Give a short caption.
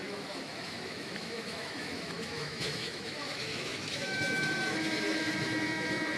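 Platform crowd chatter over the slowly rising rumble of an approaching electric suburban local train.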